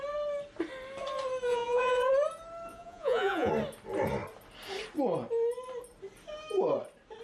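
A large dog whining in long, high, drawn-out cries. Two cries are held steady for a second or more at the start. Shorter cries slide down in pitch a few times in the middle, and another long whine comes near the end.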